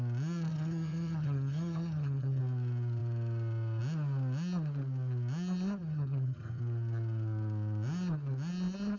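RC buggy's motor giving a steady pitched hum that swoops up briefly in pitch several times as the throttle is blipped, then settles back.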